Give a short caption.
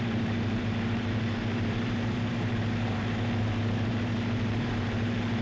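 Cessna 172's piston engine and propeller running steadily in flight, heard from inside the cabin as a constant low hum with an even hiss of airflow over it.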